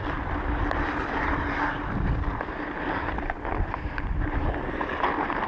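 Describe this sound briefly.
Hockey skate blades scraping and swishing over rough pond ice, with now and then a sharp clack of stick on puck or stick.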